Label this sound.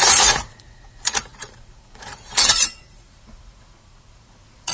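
kitchen knife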